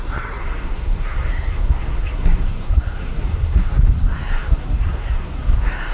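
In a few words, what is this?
crow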